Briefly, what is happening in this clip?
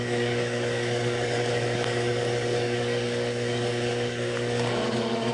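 Steady electrical hum from the powered toy train layout.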